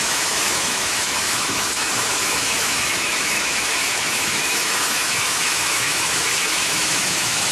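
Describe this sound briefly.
Toy electric trains running on metal track: a steady, hiss-like noise of wheels and motors.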